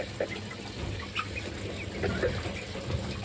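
Hens pecking black soldier fly larvae out of a plastic bucket held against the cage: scattered short taps and soft clucks over a steady background hiss.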